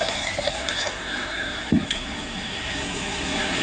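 Red wine pouring from a bottle into a wine glass, with a single knock about two seconds in.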